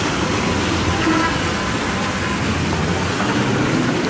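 Steady background noise with a low hum that fades out about three seconds in, and faint voices.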